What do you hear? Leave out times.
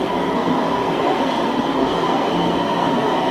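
Freight train of tarpaulin-covered wagons rolling past at speed: a steady rumble of steel wheels on the rails, with faint steady high tones above it.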